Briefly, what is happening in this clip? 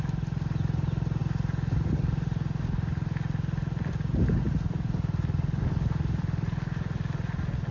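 A small vehicle engine running steadily at low, even revs.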